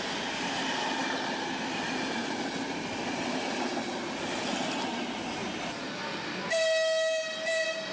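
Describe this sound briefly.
A Pendolino electric train running into a station at low speed: a steady electric whine over rolling rumble.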